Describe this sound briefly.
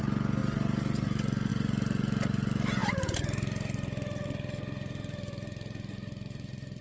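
Honda GX engine on a walk-behind core aerator catching on the pull-start and running steadily, its throttle only part way forward, so it runs slow and a little underpowered.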